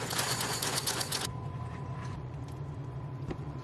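Dry Cheerios poured from the box into a ceramic bowl: a dense rattle of many small pieces landing for about a second and a half, then a softer pour. A steady low hum runs underneath.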